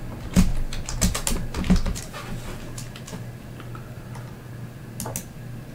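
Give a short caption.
Typing on a computer keyboard.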